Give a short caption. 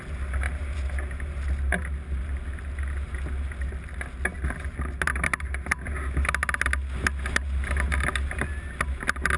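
Airflow buffeting the microphone of a camera mounted on a hang glider in flight: a steady low rumble with frequent irregular crackles and clicks.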